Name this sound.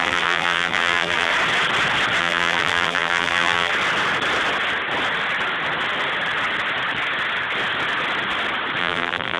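firecrackers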